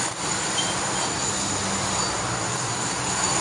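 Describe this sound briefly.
Steady city street traffic noise.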